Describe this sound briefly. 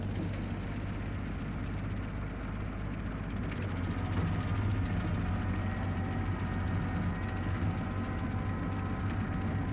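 Farm tractor engine running steadily under load while it drives a rear rotary mower cutting tall grass.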